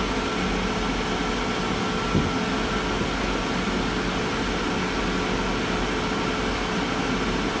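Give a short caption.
School bus under-dash A/C unit running on test, its new blower motor moving air steadily over the hum of the running bus.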